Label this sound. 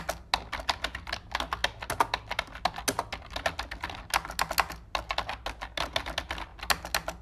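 keyboard typing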